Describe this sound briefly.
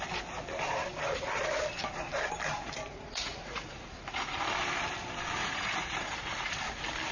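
Hand trowel scraping and scooping wet cement mix and packing it into a mould, in irregular gritty strokes.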